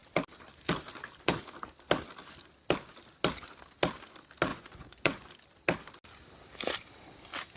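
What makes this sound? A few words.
footsteps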